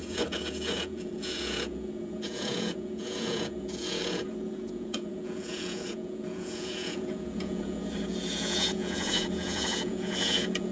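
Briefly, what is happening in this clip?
Wood lathe running with a steady motor hum while a gouge cuts the spinning wood, a rough scraping hiss of shavings coming off. The hiss stops and starts many times as the tool is lifted on and off the wood.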